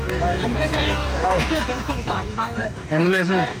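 Voices talking over a low steady vehicle hum that cuts out a little over two seconds in, followed by a loud voice near the end.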